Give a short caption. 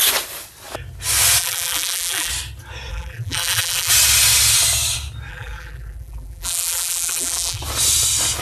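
Breath blown by mouth into the valve of an inflatable camping pillow.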